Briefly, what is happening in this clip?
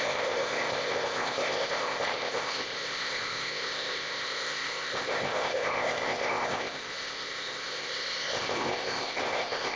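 Electric hand mixer running steadily, its beaters whisking egg whites in a stainless steel bowl: a continuous motor whine that grows louder in stretches. The whites are being beaten to soft peaks.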